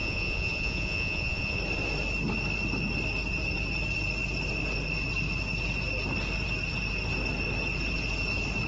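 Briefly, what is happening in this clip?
Steady, high-pitched insect drone of unchanging pitch, as from crickets or cicadas. A few brief faint noises break through it.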